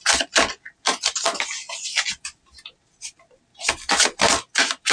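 Tarot cards being shuffled by hand: quick sharp card snaps in two bursts, with a brief papery rustle about a second in and a lull in the middle.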